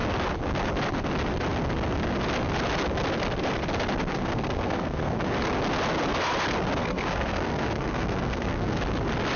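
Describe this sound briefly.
Strong wind buffeting the microphone: a loud, steady low rumble that never lets up.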